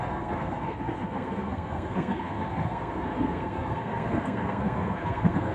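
LRT Line 1 light-rail train running along the elevated track, heard from inside the car: a steady rumble of the wheels and running gear.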